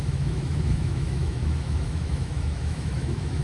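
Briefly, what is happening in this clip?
Steady low rumble of a motor yacht under way, its engines and hull running through the water, heard from inside the cabin.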